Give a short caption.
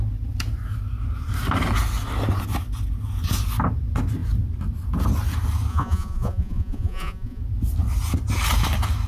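Pages of a hardcover picture book being turned and handled by hand: a series of short paper rustles and swishes, irregularly spaced, some louder than others.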